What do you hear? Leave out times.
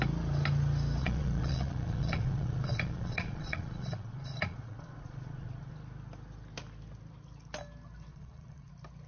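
A knife blade striking and scraping sugarcane stalks.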